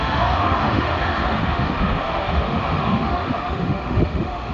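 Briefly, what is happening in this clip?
Boeing 747's jet engines with a loud, steady rush of noise as the airliner rolls out along the runway after touchdown.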